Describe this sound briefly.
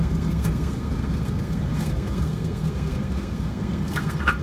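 Steady low rumble inside the cabin of a Jeju Air Boeing 737 rolling out on the runway after touchdown: wheels on the runway, with a low steady hum running under it.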